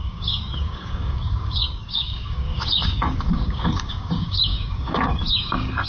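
Light metallic clicks of a chainsaw's chain and adjusting tool being handled as the chain tension is loosened, with a few sharper clicks near the end. Birds chirp in short calls about once a second over a low wind rumble.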